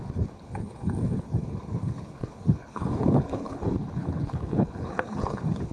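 Mountain bike ridden over a rough trail: wind rumbling on the camera's microphone, with a dense run of irregular knocks and rattles from the bike.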